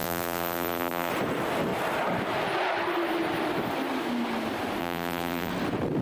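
Jet aircraft passing low overhead: a loud, steady jet-engine roar, with a tone in it that slides down in pitch about halfway through as the jets go by.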